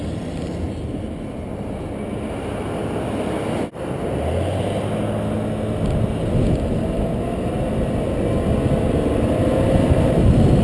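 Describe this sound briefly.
Car driving at highway speed: steady road and wind noise.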